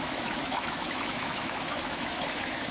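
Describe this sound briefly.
A river flowing steadily, with faint bell tones ringing now and then and fading away.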